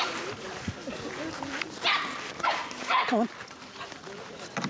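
A dog barking, a couple of short barks.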